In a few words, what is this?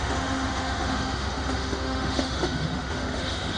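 train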